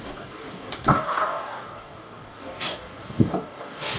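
A few short knocks and scuffs, the loudest about a second in and others near the end, from a kitten scuffling with a plush toy horse on a wooden floor.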